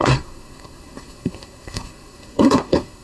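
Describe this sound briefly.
A CD album being handled on a desk.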